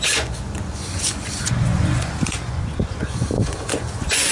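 Scattered light clicks and knocks of a hand tool with a T30 bit, tightening the screws on a high pressure fuel pump's housing, with a short hiss near the end.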